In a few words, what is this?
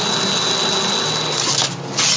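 cordless drill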